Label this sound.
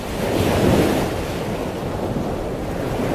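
waves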